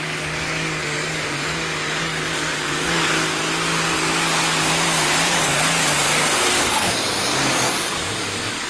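Twin turbocharged diesel engines of a roughly 2,000 hp pulling tractor running at full power under load, dragging the weight sled. About six and a half seconds in, the steady engine note changes and a high whine drops in pitch.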